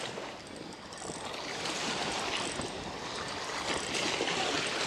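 Wind-driven waves splashing and washing against a sloping concrete bank, with wind buffeting the microphone; the wash grows louder about two seconds in.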